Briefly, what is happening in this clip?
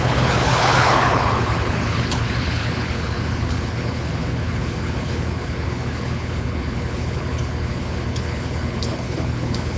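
Occasional metal clicks and clinks from a socket wrench tightening the AC hose fittings on a compressor, over a steady low hum.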